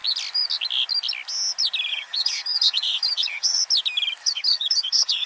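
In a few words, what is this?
bird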